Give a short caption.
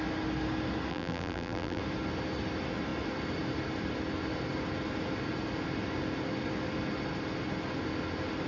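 Steady mechanical hum of a powered-up DMG MORI NLX2000SY CNC turning center, with a few held tones.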